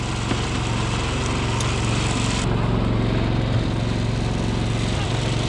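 Lobster boat's engine running steadily, a low, even drone that holds at one speed, with a few light knocks from handling gear on deck.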